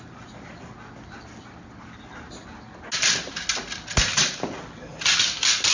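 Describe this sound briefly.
A Belgian Malinois barking.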